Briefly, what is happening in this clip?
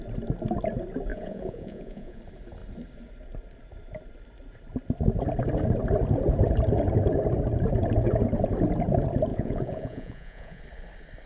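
Scuba regulator exhaust bubbles heard underwater.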